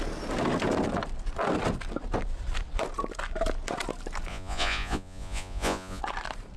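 A loaded wheelbarrow rolls briefly near the start, then comes a run of sharp knocks, a few a second, as an axe strikes and splits firewood logs and the split pieces clatter.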